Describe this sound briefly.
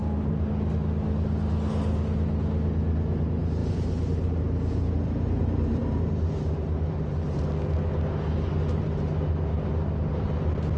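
Interior sound of an Enviro400 double-decker bus under way: the engine drones steadily, its pitch stepping up or down several times, with occasional knocks and rattles.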